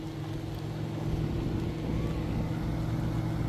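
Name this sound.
truck engine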